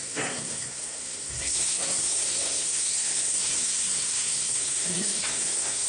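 Long-cut raw potato pieces going into hot oil in a metal wok with a soft thud about one and a half seconds in. The oil's faint hiss then jumps to a steady, louder sizzle as the potatoes start to fry.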